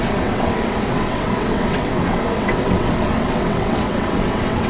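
A few light, irregular metallic ticks from hand tools working on a car's rear brake caliper carrier, over a steady background hiss.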